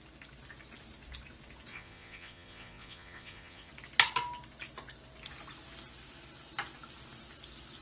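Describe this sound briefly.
Urad dal fritters deep-frying in hot oil.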